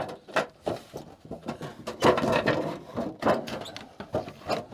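Sheet-metal flashing baffle being pushed and shifted by hand into the refrigerator's vent compartment, giving irregular flexing clanks, knocks and scraping rubs of thin metal.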